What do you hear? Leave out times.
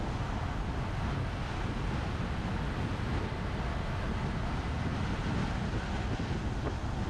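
Wind buffeting the microphone of a bike-mounted camera on a fast bicycle descent.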